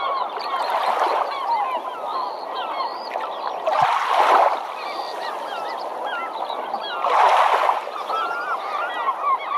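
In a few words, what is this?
bird flock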